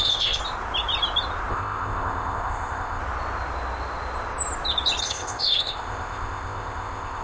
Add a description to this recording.
Sounds of birdsong recorded from the bridge over the river Rother in Chesterfield at Tapton Mill